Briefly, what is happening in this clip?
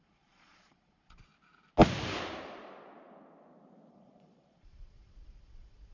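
Metallic clicks and clacks of a cartridge being loaded and a bolt-action rifle's bolt being worked.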